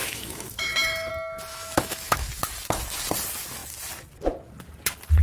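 A car tyre rolling over and crushing small objects, with a run of cracks, crunches and clicks. About half a second in, a bell chime rings out for about a second over the crushing, and near the end comes a low thump.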